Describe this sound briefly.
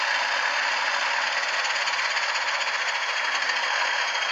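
Soundtraxx Econami DCC sound decoder playing a Class 20 diesel engine sound through a Bachmann model locomotive's small speaker. The engine runs steadily under power.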